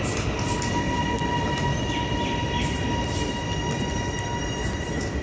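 An approaching suburban electric train: a steady low rumble with a thin, steady high whine over it.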